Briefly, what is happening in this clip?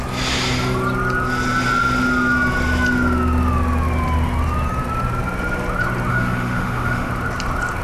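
Police sirens wailing, two slow rising-and-falling tones overlapping.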